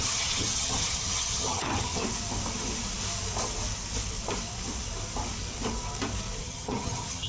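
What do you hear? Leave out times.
Onion-tomato masala with spice powders sizzling in oil in a nonstick kadai, stirred with a wooden spatula that scrapes and knocks against the pan. A couple of the knocks are louder than the rest.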